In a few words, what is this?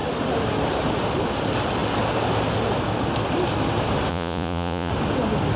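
wind and water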